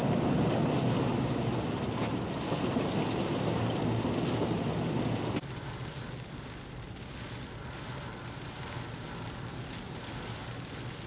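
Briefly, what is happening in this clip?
Storm wind and rain rushing around a vehicle driving the flooded road, as a steady noise with no distinct events.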